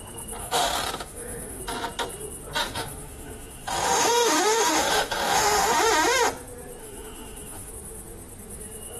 yard window - two crickets on a full moon night